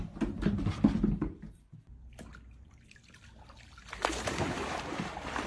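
A run of knocks and thumps, then, about three and a half seconds in, a dog splashing into a swimming pool and paddling, with water sloshing and splashing.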